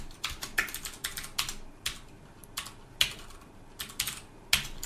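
Computer keyboard being typed on: quick runs of key clicks with short pauses between them.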